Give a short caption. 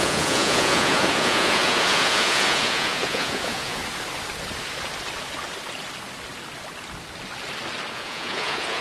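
Small waves breaking on a sandy beach and washing back.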